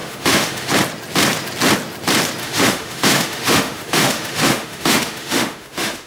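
A steady beat of sharp, quickly decaying hits, a little over two a second, that starts and stops abruptly.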